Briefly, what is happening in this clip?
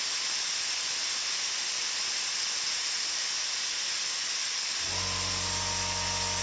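Compressed air hissing steadily out of a pistol-grip air blow gun as the compressor's air tank, with the auxiliary tank clamped off, empties.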